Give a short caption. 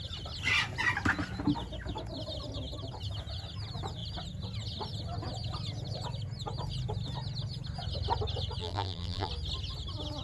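A brood of week-old chicks peeping constantly, a dense chorus of short high cheeps.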